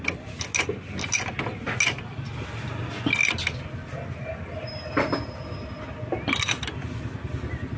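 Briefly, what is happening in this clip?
A new spark plug being screwed into a motorcycle engine's cylinder head and tightened with a 16 mm ring spanner: many light, irregular metal clicks and clinks of the spanner and plug against the head.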